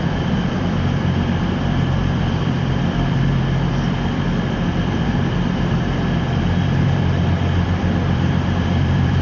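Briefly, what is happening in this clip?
Diesel multiple-unit trains running at a station.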